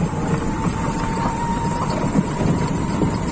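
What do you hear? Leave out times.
A motor vehicle running along a road as it picks up speed.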